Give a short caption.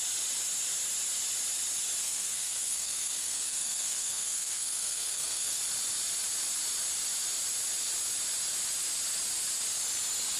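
High-pressure waterjet cutting head blasting through a steel tube, a loud, steady hiss.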